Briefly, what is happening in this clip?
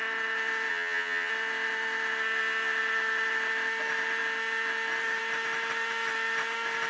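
Electric pusher motor and propeller of a Multiplex EasyStar RC glider, heard from an onboard camera, running with a steady high whine.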